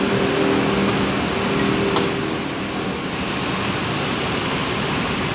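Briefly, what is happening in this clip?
A steady, even mechanical noise, like machinery running.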